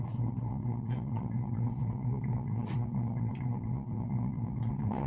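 A steady low mechanical hum, like a small motor running, with a few faint scattered clicks.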